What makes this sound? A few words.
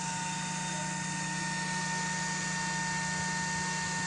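motor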